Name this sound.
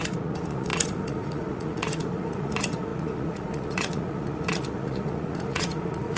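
knitting machine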